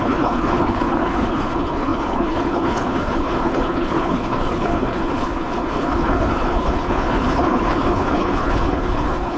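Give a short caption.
Steady riding noise from an e-bike cruising at about 15 mph on asphalt: a rush of wind and tyre noise with a faint steady hum.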